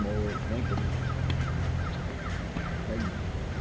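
A bird calling over and over in short falling notes, about four or five a second, over a steady low hum that fades about halfway through.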